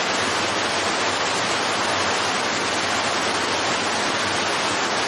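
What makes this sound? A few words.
waterfall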